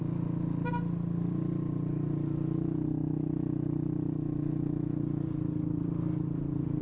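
Motor scooter's engine running steadily at low speed as it creeps through slow traffic, its pitch rising slightly about one and a half seconds in. A short, high beep sounds about a second in.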